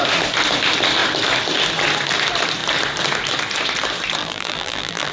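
Audience applauding: many hands clapping in a dense patter.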